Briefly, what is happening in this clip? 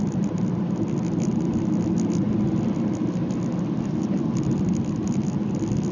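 Car cabin noise while driving on a winding road: a steady low hum of engine and tyres on tarmac, with a flickering high hiss on top.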